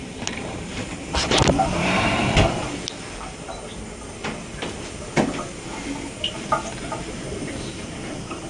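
Handling noise of a handheld camera being moved: faint scattered clicks and knocks over a low steady background hiss.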